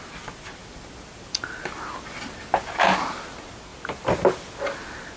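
Handling noise from a Pro Boat Blackjack 29 RC boat's hull and its removed hatch cover being moved about: a few short knocks and taps, the loudest about two and a half seconds in and again around four seconds in.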